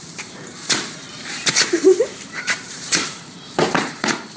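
Sharp taps and knocks, about seven of them, as a springer spaniel puppy pounces and scrabbles at a stone on paving, with a short gliding whine from the puppy about two seconds in.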